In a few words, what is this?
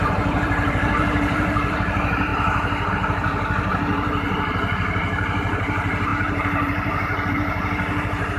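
sprayer engine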